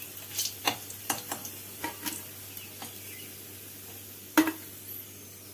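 A metal spatula clinks and scrapes against a metal karai as fried fritters are scooped out of the hot oil. There is a series of sharp knocks, the loudest about four seconds in, over a low steady hum.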